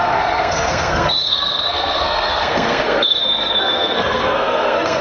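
Basketball game sounds echoing in an indoor arena: a ball bouncing on the hardwood court under a steady murmur of crowd and players' voices. Two high, held tones cut in, one about a second in and a shorter one about halfway through.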